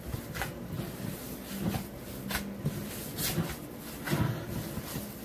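Hands kneading and pressing red-lentil and bulgur kibbeh dough in a glass bowl, giving soft, irregular knocks and thuds about once a second.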